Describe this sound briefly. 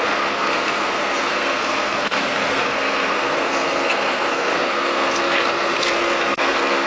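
Crane truck's engine running steadily with an even hum.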